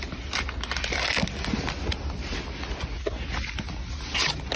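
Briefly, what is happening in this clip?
Papers and spiral notebooks rustling and crinkling as they are handled and packed into a cardboard box, with irregular knocks and scrapes.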